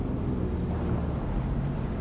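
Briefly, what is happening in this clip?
Jet ski engine running steadily at a constant pitch, with wind noise on the microphone and water noise.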